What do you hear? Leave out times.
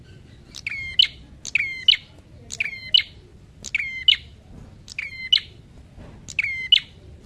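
Caged rufous-headed tailorbird calling loudly and repeatedly.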